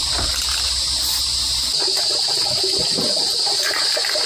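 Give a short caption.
Steady high-pitched insect chorus, with scattered light clicks and knocks.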